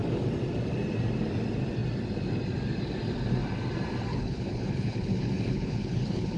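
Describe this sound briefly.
Ford Focus RS driving at a steady pace, heard from inside the cabin: a constant mix of engine, tyre and road noise.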